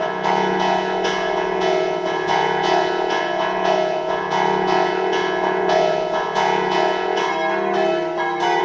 The clock and wake-up call on Sundays at 7am from local church.
Recorded with ZOOM H5 and LOM Uši Pro, AB Stereo Mic Technique, 40cm apart.
Slovenija, 9 February, 06:59